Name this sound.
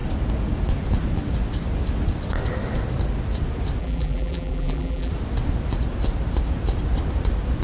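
makeup tool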